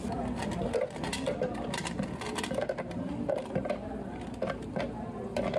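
Irregular knocks and clicks of hard objects being handled, several a second, some with a brief ring.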